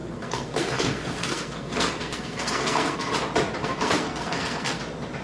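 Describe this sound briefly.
Someone rummaging in a kitchen.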